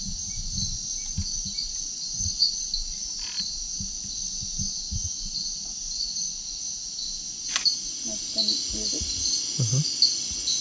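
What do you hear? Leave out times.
Insect chorus of the rainforest at night: a steady, high-pitched, pulsing shrill from many insects. Irregular low thumps and rumbles are heard under it.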